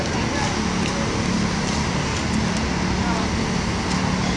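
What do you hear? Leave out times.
Diesel engines of large coaches idling and moving off, a steady low hum under the general noise of the terminal.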